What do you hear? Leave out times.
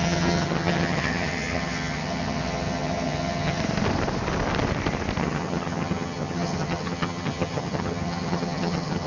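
Go-kart engine running hard as the kart laps the track, heard from the driver's onboard camera. Its note rises and falls as the kart accelerates and slows through the corners.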